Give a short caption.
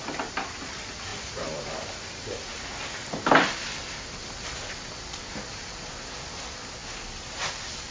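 Gloved hands pressing and smoothing wet GFRC premix in a mold: soft scuffs and pats over a steady hiss.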